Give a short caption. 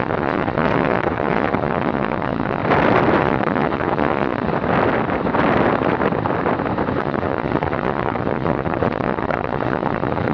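Loud, steady wind rush buffeting an action camera's microphone on a bicycle moving at about 60 km/h.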